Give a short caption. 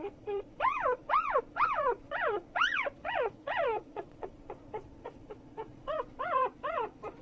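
Very young Australian terrier puppy whimpering and squeaking: repeated short, high cries that rise and fall in pitch, coming in runs of several calls with brief pauses between.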